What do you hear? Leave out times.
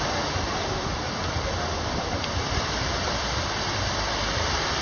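Steady rushing and splashing of water from the water slides and pools.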